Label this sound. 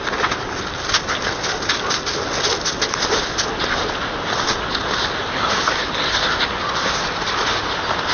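footsteps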